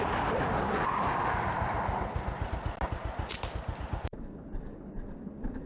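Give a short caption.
A vehicle engine running on the move, with a steady low pulsing and rushing noise.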